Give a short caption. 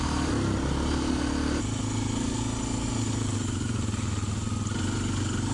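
Kawasaki KLX dirt bike's single-cylinder four-stroke engine running on a trail ride, its note rising and falling with the throttle.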